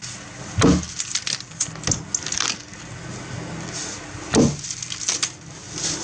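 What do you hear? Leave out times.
Helko Werk Tasmanian axe chopping into a log.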